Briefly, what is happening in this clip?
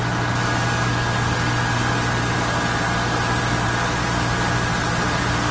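Industrial continuous-conveyor microwave line and surrounding food-plant machinery running: a steady low hum with a thin, constant high whine above it.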